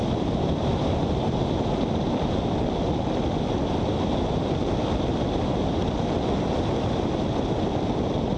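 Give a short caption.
Wind blasting over a bonnet-mounted camera on a car at speed.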